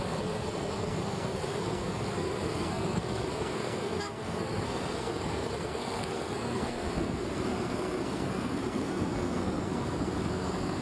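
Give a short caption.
Busy city traffic heard close beside a coach bus.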